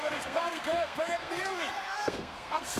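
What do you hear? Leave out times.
A voice speaking or shouting, not clear enough to make out words.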